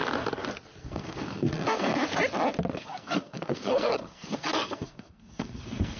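Polystyrene foam packing squeaking and scraping against a cardboard box as it is handled, in irregular rubbing strokes with short squeaks.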